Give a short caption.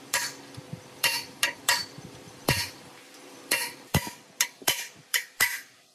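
Hand tools and small metal parts clicking and tapping against each other at irregular intervals, with sharp ticks that sometimes ring briefly.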